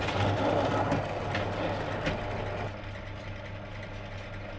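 Silverline bench pillar drill running with a steady motor hum while its bit drills through cement board, with a gritty cutting hiss. The cutting is louder for about the first three seconds, then the drill runs on more quietly.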